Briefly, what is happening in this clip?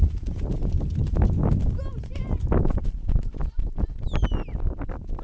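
A ridden horse moving over rough ground: irregular hoofbeats and jolting thumps under heavy wind and handling rumble on the camera's microphone.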